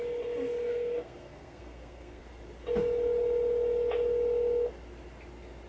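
Ringback tone of an outgoing call on a smartphone's speakerphone, ringing and not yet answered. A steady low tone cuts off about a second in, then sounds again for about two seconds after a pause.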